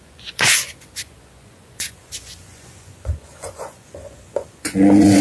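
Luxor WM 1042 washing machine: a few light clicks and knocks, then about four and a half seconds in its motor starts with a sudden steady hum and whir.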